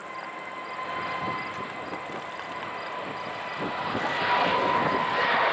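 Jet airliner engine noise, a steady rushing that grows louder from about four seconds in.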